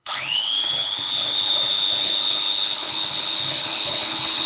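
Electric hand mixer switched on a moment in, its motor whine rising quickly in pitch and then running steady as the beaters whisk eggs in a bowl.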